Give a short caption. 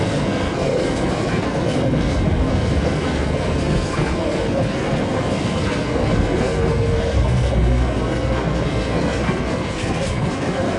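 GB Railfreight freight train of open box wagons passing close by at speed: a steady rolling rumble of steel wheels on the rails with repeated clicks over the rail joints and a wheel squeal that comes and goes.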